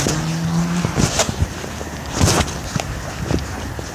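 Footsteps on grass and gravel, a handful of irregular steps with the loudest about two and a half seconds in, after a brief hummed voice at the start.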